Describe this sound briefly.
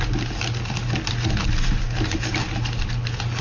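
A small clear plastic parts bag crinkling and rustling as it is opened and searched for a new washer, with scattered small clicks and a couple of knocks from handling parts on the bench. A steady low hum runs underneath.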